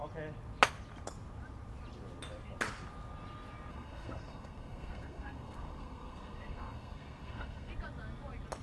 Houliao Elementary School, Fangyuan Township - Environmental sounds
Class voice, Aircraft flying through, Practice playing croquet, Birdsong, Distant machine noise, Zoom H6